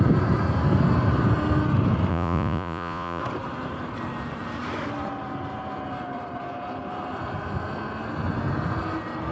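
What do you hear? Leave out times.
Sur-Ron X electric dirt bike's motor and drivetrain whining.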